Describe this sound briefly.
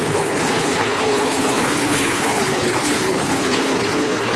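Dirt-track modified race cars' V8 engines running at racing speed around the oval, several engine notes overlapping and rising and falling as the cars circle the track.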